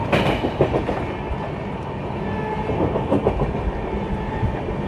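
Express passenger train coach running at about 130 km/h: a steady rumble of wheels on rail, with a few sharp knocks as the wheels pass over rail joints.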